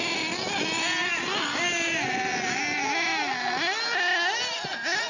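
Several small nitro RC car engines racing, high-pitched and revving up and down with the throttle, their pitches overlapping.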